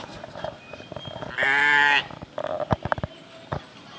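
A sheep bleats once, a single loud quavering call about one and a half seconds in. A few short sharp knocks follow from the penned flock.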